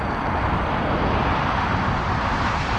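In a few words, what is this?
vehicle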